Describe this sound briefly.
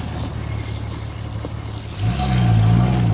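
Audi A6 C5 2.8 quattro's V6 engine being revved as the car works through snow and mud, with the tyres churning through slush.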